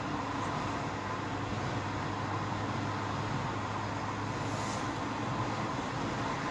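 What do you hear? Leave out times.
Steady car engine and road noise heard inside the cabin of a car moving in slow traffic, with a low hum underneath.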